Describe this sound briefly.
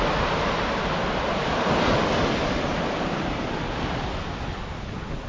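Small waves breaking and washing up over a rocky beach close by, the wash swelling and ebbing in surges.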